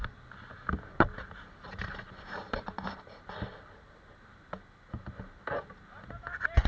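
Irregular sharp knocks and clacks, thickest near the end, with indistinct voices in between.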